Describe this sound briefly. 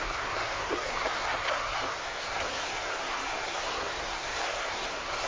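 River water flowing over stones, a steady rushing.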